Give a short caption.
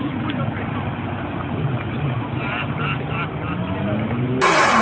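Car engines revving, their pitch sweeping sharply up and down several times.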